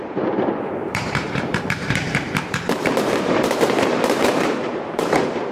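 A 100-shot 40 mm display fireworks cake firing: a rapid run of sharp bangs and cracks as the shots burst, starting about half a second in and thinning out over the last second.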